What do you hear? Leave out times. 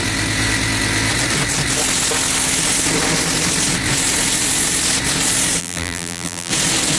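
Pressure washer running with its turbo nozzle lance blasting weeds out of block-paving joints: a steady engine drone under the hiss of the water jet.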